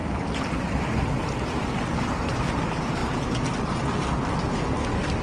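Steady outdoor rumble of wind buffeting the microphone, with scattered faint small clicks over it.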